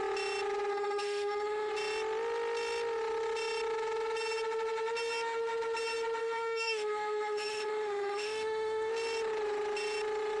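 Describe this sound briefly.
Motors and propellers of a 7-inch FPV quadcopter (Emax Eco 2807 1300kv motors on 6S) whining steadily in low cruising flight.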